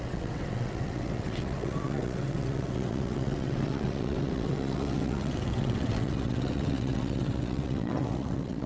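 Several race motorcycle engines running together in a loud, steady drone that swells a little past the middle.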